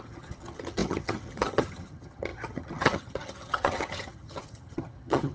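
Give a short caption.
Plastic-wrapped trading-card packs and a cardboard card box being handled and opened, quiet crinkling and rustling in irregular spells with small clicks and taps.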